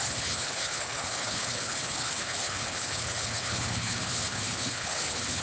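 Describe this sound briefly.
Foam jet fountain nozzles running, aerated water splashing down in a steady hiss.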